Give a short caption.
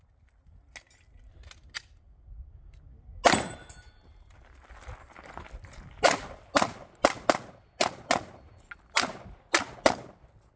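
Pistol shots, about thirty in all.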